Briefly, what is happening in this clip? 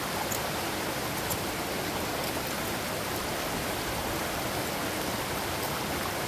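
A mountain stream rushing and splashing over rocks below a waterfall, a steady even rush of water.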